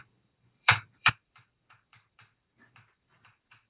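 Chalk writing on a blackboard: three sharper taps in the first second and a half, then a run of faint, short strokes, about three or four a second, as letters are written.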